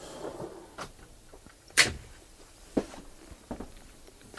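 Camper-van kitchen drawer being pushed shut and the drawers handled: a few light knocks and clicks, about one a second, the sharpest about two seconds in.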